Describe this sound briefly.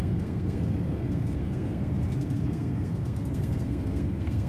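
Steady low rumble of a Boeing 787-8 Dreamliner's GE GEnx-1B engines and the airflow, heard inside the cabin on final approach.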